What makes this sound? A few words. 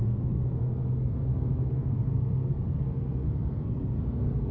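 car engine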